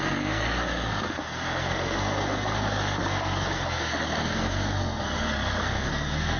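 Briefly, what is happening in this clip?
Lifted Jeep Cherokee XJ's engine revving up and down under load as it crawls up a steep rocky ledge, its pitch rising and falling several times.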